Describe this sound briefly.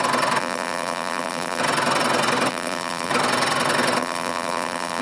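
Milling machine taking a steady end-mill cut across the face of a metal column: continuous motor and gear tones under the cutter's noise, at an even level.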